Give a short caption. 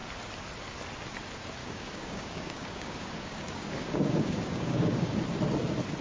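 Steady light rain hissing.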